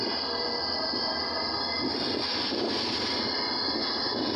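Ride noise from the open back of a moving jeep: a steady engine and road din with a high hiss, and a few knocks and rattles as it jolts over the road from about halfway through.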